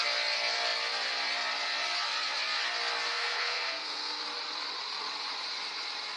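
Motor-driven portable sawmill running and cutting lengthwise through a log, a steady machine whine over the hiss of sawing. The sound changes and drops a little about three and a half seconds in.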